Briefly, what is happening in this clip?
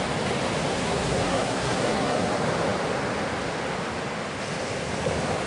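Ocean surf breaking and washing up a sandy beach.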